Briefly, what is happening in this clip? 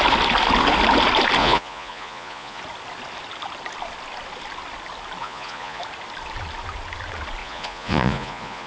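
A small rocky brook pouring over a stone ledge in a steady rush of water.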